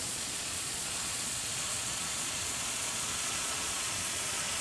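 Badger airbrush spraying paint: a steady hiss of compressed air from the nozzle with the trigger held down.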